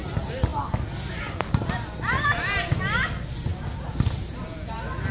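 Outdoor volleyball game: young players and onlookers calling and shouting, with a burst of high shouts about halfway through and a couple of sharp smacks of the ball being hit.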